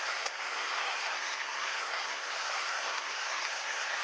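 Mountain stream running over cobbles and stones, a steady rush of water, with a few faint clicks.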